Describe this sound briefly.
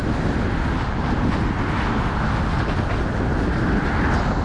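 Steady wind buffeting the microphone over the running noise of a moving car.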